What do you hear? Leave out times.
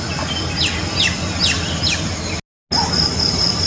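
Outdoor evening ambience.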